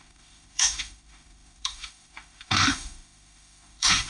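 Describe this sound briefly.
A few scattered clicks and short handling noises as a retractable USB charging cable is pulled out of its reel to full length.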